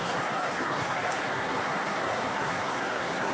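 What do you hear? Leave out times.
Steady heavy rainfall with scattered drips.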